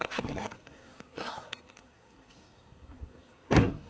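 Rustling and knocking from a handheld phone being handled and rubbed against clothing, in a few short bursts, with a loud thump near the end.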